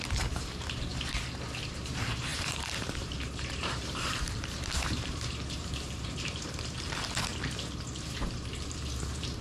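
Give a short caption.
Newsprint pages being handled and turned.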